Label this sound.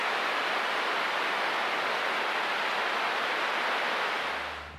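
water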